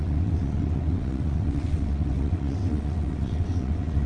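Steady low rumble of a tram running, heard from inside the passenger compartment, with a faint steady whine over it.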